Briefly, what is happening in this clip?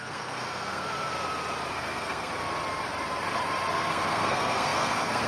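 Car driving at low speed, heard from inside the cabin: a steady engine hum and tyre noise.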